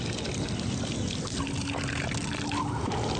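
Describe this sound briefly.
Water pouring and trickling, a steady splashing with many small drips.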